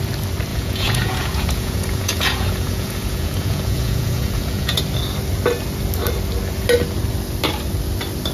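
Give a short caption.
Vadas deep-frying in hot oil in a hammered brass kadhai, sizzling steadily, with scattered clinks and taps from a metal slotted spoon against the pan and a ceramic plate as the vadas are lifted out and set down. A cluster of ringing clinks comes later on.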